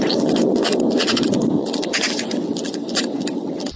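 Trigger spray bottle squirting a soap-and-water solution onto rose leaves in a quick series of short spritzes, with leaves and stems rustling as a hand moves through the foliage.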